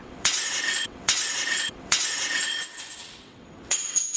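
Slip-cast porcelain breaking and clinking: three sharp crashes about a second apart, each followed by a short bright ring, then a quick cluster of smaller clinks near the end.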